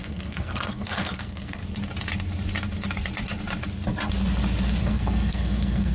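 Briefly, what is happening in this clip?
Battered minari (Korean water parsley) and vegetable pancake sizzling in hot oil in a nonstick frying pan.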